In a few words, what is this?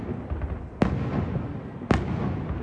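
fireworks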